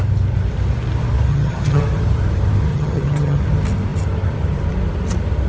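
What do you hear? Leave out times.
A steady low rumble of background traffic.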